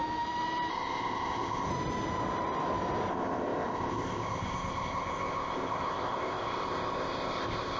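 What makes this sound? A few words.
drone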